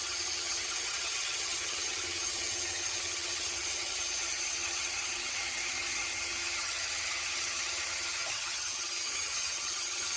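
Electric drill running steadily at full speed, boring through an antler skull cap into the wood inside a taxidermy form; the low rumble grows heavier for a couple of seconds past the middle as the bit loads, and the drill stops abruptly near the end.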